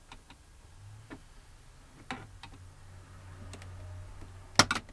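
Plastic door trim on a Chevrolet Avalanche door being worked with a screwdriver: light scattered clicks and taps, then a couple of sharp snaps close together near the end as the panel's pop clips are pried.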